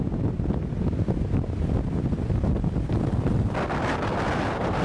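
Wind buffeting the camcorder microphone, a steady low rumble; a bit under four seconds in a stronger gust adds a loud rushing hiss.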